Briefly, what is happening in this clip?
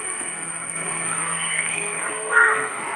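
Three short bird calls, the last two close together, over a steady high-pitched tone.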